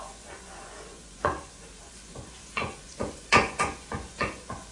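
A wooden spoon stirring and knocking against a copper skillet of food on the stove: irregular knocks, sparse at first and coming thick and fast in the second half.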